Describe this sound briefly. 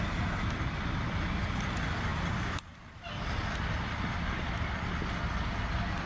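Fire truck's engine running with a steady low rumble as the truck rolls slowly past.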